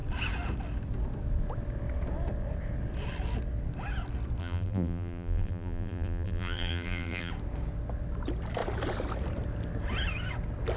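Spinning reel being cranked, its gears whirring and clicking as a small hooked fish is reeled in, with a few short splashes at the surface.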